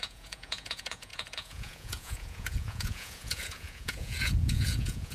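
Metal knife blade tapping and scraping on red clay bricks, a quick run of sharp clicks, followed about one and a half seconds in by duller low scuffing and knocks of bricks being worked on dirt.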